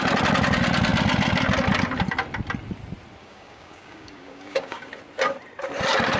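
Briggs & Stratton single-cylinder engine on a 1950s Porter Cable garden tractor, pull-started: it catches at once, runs rapidly for about two and a half seconds, then dies away, because the carburetor has to be refilled with fuel. A few short knocks follow near the end.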